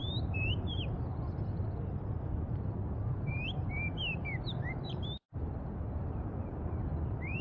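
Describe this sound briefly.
Oriental magpie-robin singing.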